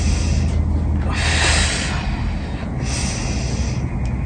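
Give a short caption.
A woman breathing hard through her nose and mouth during weighted glute bridges.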